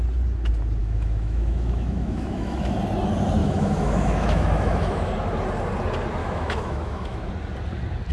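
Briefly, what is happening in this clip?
A Transperth city bus driving past.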